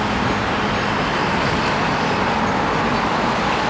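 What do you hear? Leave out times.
Steady road traffic noise from the elevated expressways and nearby streets.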